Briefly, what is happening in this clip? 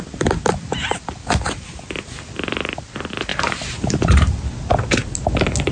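A tiny kitten purring faintly, mixed with soft scuffs and rustles as it moves about on a fleece blanket.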